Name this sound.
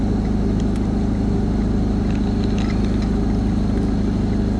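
car engine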